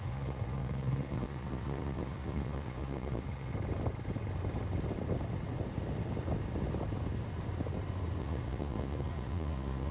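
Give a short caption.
A vehicle travelling along a road.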